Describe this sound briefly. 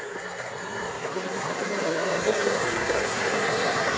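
Railjet passenger train approaching at speed and running past.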